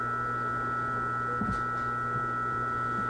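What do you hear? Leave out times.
Steady electrical hum from an E129-series electric train standing at the platform: several fixed high tones over a lower hum, unchanging throughout.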